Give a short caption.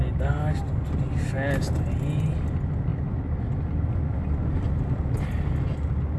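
Car cabin noise while driving.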